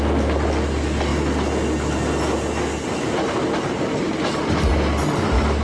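Hankyu 'Kyo-train Garaku' electric train moving slowly along the platform. A steady low hum from the running gear drops away about three seconds in, and near the end the wheels begin to clack over the rail joints.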